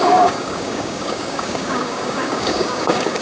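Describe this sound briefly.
A group of vultures feeding at a carcass: scattered sharp snaps and short noisy bursts of squabbling and tearing.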